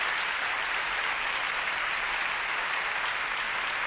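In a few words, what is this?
audience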